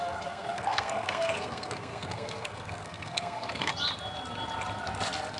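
Kittens chewing and licking food from a plastic tray: quiet, scattered soft clicks and smacks.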